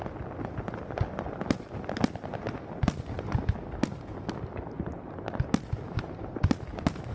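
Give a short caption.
Fireworks display.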